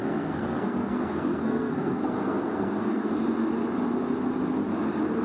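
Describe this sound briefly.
Several BriSCA F1 stock cars racing, their V8 engines running loud and continuous. The engine note rises and falls over and over as the cars accelerate and ease off around the oval.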